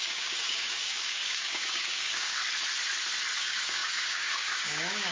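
Spatchcocked chickens frying in fat in skillets on a gas stove: a steady, loud sizzle.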